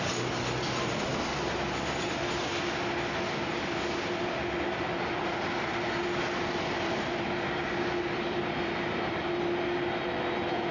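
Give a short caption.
Jet engines of a taxiing Airbus A300-600R running at idle: a steady rushing noise with a constant tone held underneath.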